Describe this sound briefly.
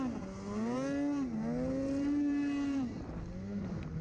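Polaris snowmobile engine revving up and down as the throttle is worked.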